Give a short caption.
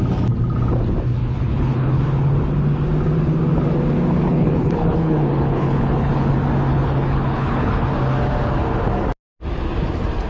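Car traffic running steadily along a multi-lane street.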